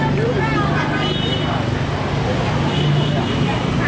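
Several people talking at once over a steady low hum, with traffic-like noise in the background.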